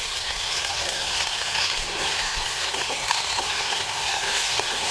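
Mint leaves and shallots sizzling in hot oil in a metal kadai as they are sautéed, with a steel spoon stirring and lightly scraping the pan a few times.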